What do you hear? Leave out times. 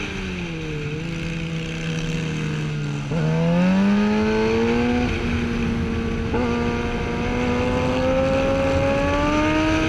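Sportbike engine under hard riding, its pitch rising and falling through the curves with sudden steps at gear changes several times. Steady wind rush over the rider-mounted camera.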